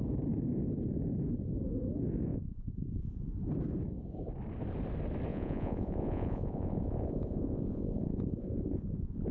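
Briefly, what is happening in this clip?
Wind buffeting the camera microphone during a tandem paraglider flight: a loud, steady low rumble with a few brief lulls.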